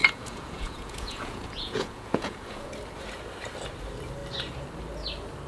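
A few sharp wooden knocks and clacks as split kindling sticks are dropped into a small steel firebox stove. Short falling bird chirps sound in the background.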